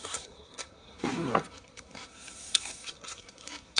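Close-up eating sounds: chewing with scattered sharp clicks and small scrapes, and a louder short sound about a second in.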